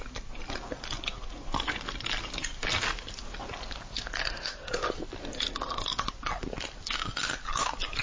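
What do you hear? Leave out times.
Close-miked chewing and biting into spicy crab claws, with repeated crunches and cracks of shell between bites.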